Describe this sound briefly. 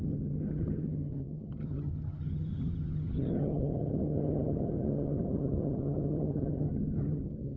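Heavy wind buffeting an action camera's microphone during a tandem paraglider flight: a loud, steady low rumble that eases briefly a few times.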